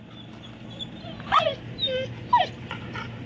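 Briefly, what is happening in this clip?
Police dogs barking and yelping.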